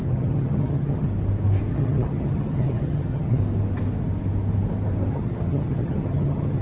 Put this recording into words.
one minute for this corner: Ribniška ulica 9